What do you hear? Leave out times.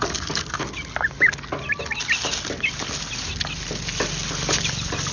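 Chickens clucking softly while chickens and ducks eat from plastic-bottle feeders, with many quick taps and clicks of beaks and bills against the plastic.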